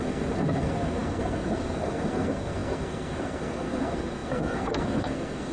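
City bus interior while riding: a steady low rumble of engine and road, with small rattles and knocks, and two sharper clacks about five seconds in.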